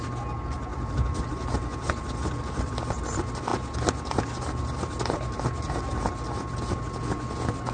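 Peso banknotes being counted by hand: soft paper rustles and small flicks as the bills are thumbed through one by one, over a faint steady hum.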